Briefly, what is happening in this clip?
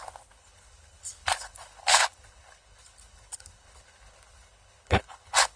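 Plastic pieces of a Sloppy Cube twisty puzzle clicking as its layers are turned by hand: about a dozen short, sharp clicks at irregular intervals, some in quick pairs.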